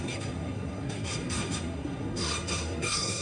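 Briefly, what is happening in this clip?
Electric baby swing cradle rocking on its fourth speed setting under a 6 kg load: a steady motor hum with repeated short squeaking bursts from the swing mechanism.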